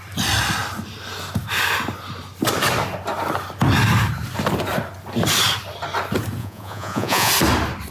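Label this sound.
breathing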